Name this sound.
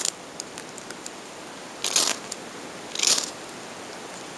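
campfire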